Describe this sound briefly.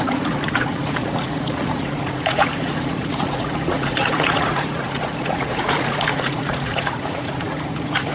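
Small lake waves lapping close by, a faint run of irregular soft splashes and trickles over a steady low hum.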